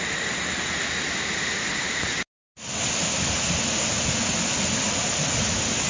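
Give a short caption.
Dehena Ella's 73 m twin-chute waterfall and the stream below it rushing over boulders: a steady hiss of falling and splashing water.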